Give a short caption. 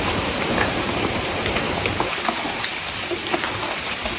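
Heavy rain falling steadily.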